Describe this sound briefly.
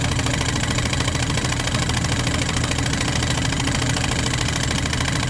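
Hydraulic impact wrench hammering on rail-joint track bolts in long bursts.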